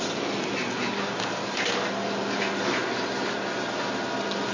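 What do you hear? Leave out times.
Steady mechanical hum made of several fixed tones, with a few brief scratches and taps as kittens claw at a lace curtain and scamper on a wooden floor.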